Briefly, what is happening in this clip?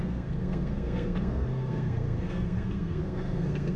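Side-by-side UTV engine running at low speed as the vehicle crawls over rocks through a shallow creek.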